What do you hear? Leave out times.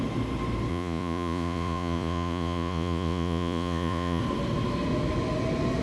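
EMU3000 electric multiple unit pulling out of the station.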